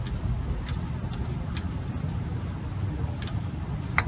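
Spin-on transmission filter on a 45RFE being unscrewed by hand: faint, irregular light ticks and clicks of the loosened filter and its threads turning, over a low steady rumble.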